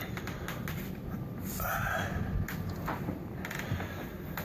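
A phone being handled close to its microphone: scattered clicks and knocks, with a brief louder rustle about two seconds in.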